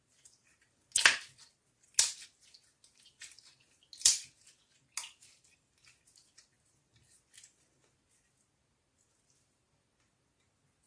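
Clear slime being squeezed and kneaded by hand, making sharp wet pops of trapped air: loud ones about a half, one and a half and three and a half seconds in, then smaller sticky clicks and crackles that die away, with little sound near the end.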